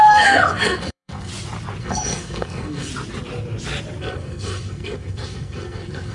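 A fluffy husky-type dog's long howl, one held note sliding slightly down, cut off sharply about half a second in. Then faint scuffling and small mouth noises as two husky puppies play-fight.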